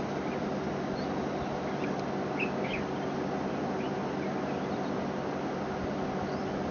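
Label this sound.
engine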